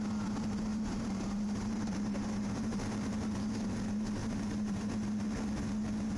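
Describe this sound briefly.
Cabin noise of an Airbus A380 taxiing after landing: a steady low drone from the engines at idle and the cabin air, over a wide rushing hiss.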